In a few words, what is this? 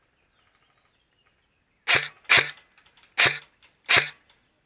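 gunshot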